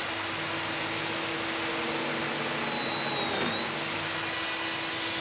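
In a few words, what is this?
biscuit joiner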